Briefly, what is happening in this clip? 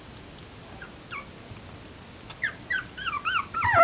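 A twenty-day-old puppy whimpering and squeaking.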